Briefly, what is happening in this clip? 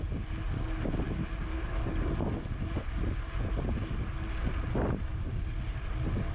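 Wind buffeting the microphone and tyre rumble on asphalt from a moving bicycle, a steady low rumble throughout.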